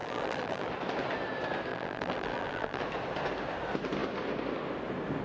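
Fireworks going off: a dense, continuous crackle of many small pops and bangs.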